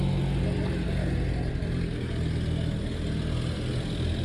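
A motor vehicle's engine idling close by: a steady, low-pitched drone that does not change.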